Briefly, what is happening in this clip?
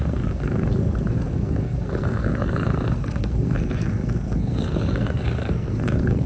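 Domestic cats purring, a steady low rumble, while a young tabby suckles and is groomed by an older grey-and-white cat. Faint soft clicks from licking and suckling sit over the purr.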